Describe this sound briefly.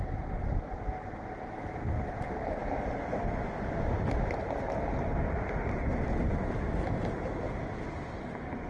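Skateboard wheels rolling on a concrete sidewalk, a steady rough rumble, with wind buffeting the microphone.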